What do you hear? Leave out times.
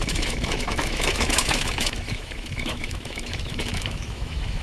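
Mountain bike ridden over a rough trail.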